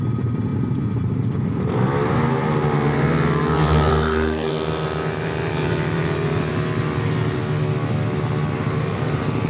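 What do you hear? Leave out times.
Small racing motorcycle engines running and revving at a drag race start line.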